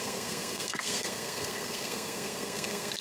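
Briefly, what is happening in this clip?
Insects buzzing steadily outdoors.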